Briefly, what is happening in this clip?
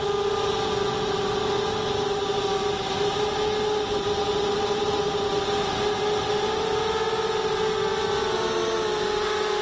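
Brushless motors and propellers of a ZMR250 racing quadcopter whining steadily, heard up close from a camera on the frame.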